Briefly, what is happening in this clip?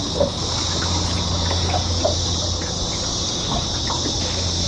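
Insects droning steadily at a high pitch over a steady low hum, with a few short faint chirps and ticks.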